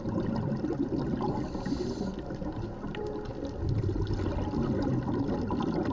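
Underwater noise recorded on a scuba dive: a steady low rush of water, with a short hissing burst about one and a half seconds in, like a diver's exhaled bubbles from a regulator.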